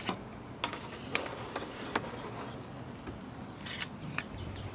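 Big stainless steel kebab skewers clinking on a metal tray and the steel rim of a charcoal grill box as they are picked up and laid across the coals: about five sharp, separate metallic clicks.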